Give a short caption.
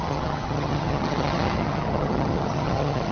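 Rainy city street: a steady wet hiss of rain and tyres on wet road with motor traffic passing.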